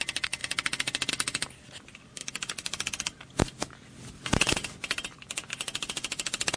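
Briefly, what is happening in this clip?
Claw hammer tapping a wooden shim in under the sawmill track's end, raising it to level the track.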